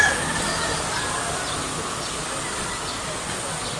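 The falling tail of a rooster's crow dies away about half a second in. After that there is only quiet outdoor ambience with a faint steady high insect drone.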